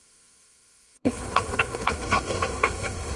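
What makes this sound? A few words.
knife chopping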